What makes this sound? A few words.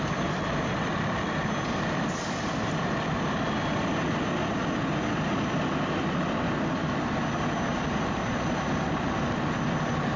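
fire engine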